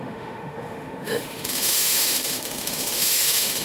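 Red seed beads poured from a small plastic container into a plastic bead tray: a click about a second in, then a hissing rattle of the beads that swells twice.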